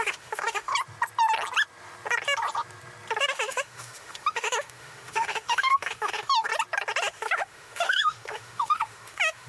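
Two people's voices talking, sped up by the time-lapse into fast, high-pitched chipmunk-like chatter with no intelligible words.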